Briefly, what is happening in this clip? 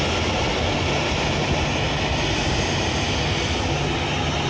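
Jet airliner taking off, engines at full thrust.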